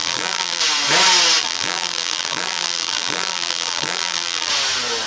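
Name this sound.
motorcycle engine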